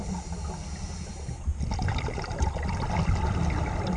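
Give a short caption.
Scuba diver breathing through a regulator underwater.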